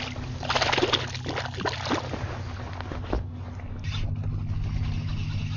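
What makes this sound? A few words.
water splashing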